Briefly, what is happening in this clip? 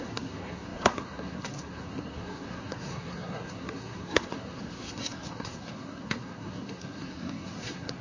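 Tennis rallies on a hard court.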